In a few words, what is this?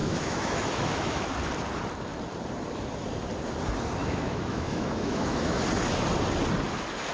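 surf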